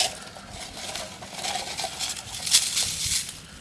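Dry, spent birch bark, charred to a crumbly residue, crunching and crackling as it is broken up and shaken out of a small metal tin, with a sharper crunch near three seconds in. The bark is burnt through to a dust, the sign that all its oil has been distilled out.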